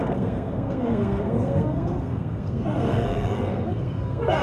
Plänterwald, Berlin, Spree - squeeking landing stage
a little landing stage made a nice squeeking sound
(tech note: SD702, AudioTechnica BP4025)